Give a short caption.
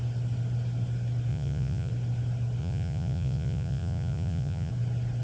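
A steady low hum with a faint hiss above it, unchanging throughout.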